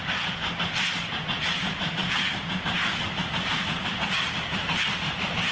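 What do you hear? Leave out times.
Exhaust beats of Victorian Railways J-class steam locomotives, J541 leading, working hard as the train approaches.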